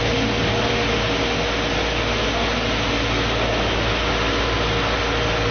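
Steady ambient noise with an even, low hum throughout.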